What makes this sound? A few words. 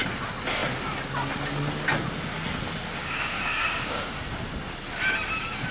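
steam locomotive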